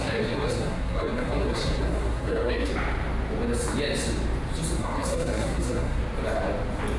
Nou Gallery - Artists forum
Art critic is to express their views, Sony Pcm d50+ Soundman OKM II